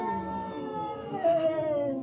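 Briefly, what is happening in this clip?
Tomcats caterwauling at each other: long, drawn-out yowls that rise and fall in pitch, two voices overlapping. This is a rivalry standoff between males over the only female.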